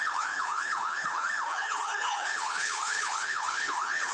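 Emergency vehicle siren on a fast yelp, about three sweeps a second, over a steady hiss of street noise; the siren stops about four seconds in.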